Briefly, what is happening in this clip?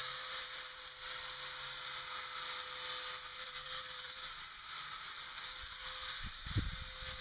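Electric horse body clippers running with a steady high whine.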